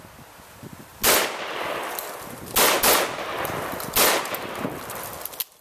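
Four shots from a Saiga 12 semi-automatic 12-gauge shotgun: one, then a quick pair about a second and a half later, then a last shot about a second after that. Each shot trails off in an echo.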